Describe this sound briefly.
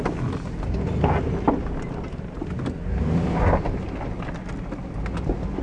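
Jeep Grand Cherokee WJ crawling over a rocky dirt trail, heard from inside the cabin: a steady low engine and drivetrain rumble with frequent knocks and rattles from the body and suspension as the tyres go over rocks and ruts.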